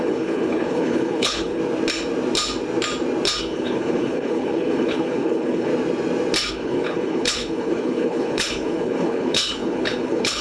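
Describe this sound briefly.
Hand hammer striking a hot chisel driven into a red-hot square steel bar on an anvil, cutting slits down the bar. The blows come in runs of a few at a time with short pauses between. A steady roar from the lit gas forge runs underneath.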